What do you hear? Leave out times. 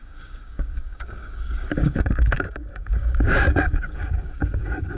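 Water slapping and sloshing against the side of a small fishing boat, with irregular knocks and splashes as a pike is held in a landing net against the hull, over a steady rumble of wind on the microphone.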